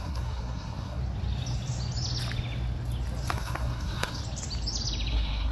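Songbirds chirping and calling, ending in a quick trill about five seconds in, over a low steady rumble.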